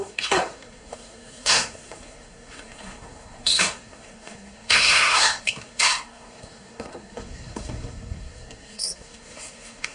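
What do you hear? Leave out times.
Latex modelling balloon squeaking and rubbing under the fingers as it is twisted and handled: a string of short squeaks.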